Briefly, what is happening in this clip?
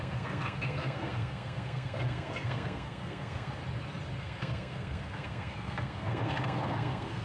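Kobelco long-reach excavator's diesel engine running steadily.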